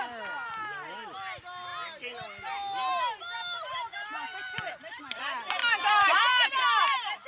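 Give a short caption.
Several voices shouting and calling over one another: players and sideline spectators at a youth soccer game.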